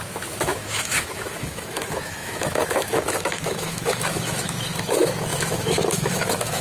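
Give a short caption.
Dry bamboo strips clicking, knocking and rustling as they are worked and woven by hand, with a few sharper knocks.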